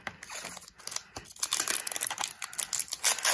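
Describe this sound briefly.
Foil trading-card pack crinkling and being torn open by hand.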